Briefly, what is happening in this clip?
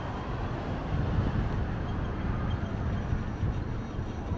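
City street and traffic noise with wind on the microphone, heard from a moving bicycle: a steady rumble.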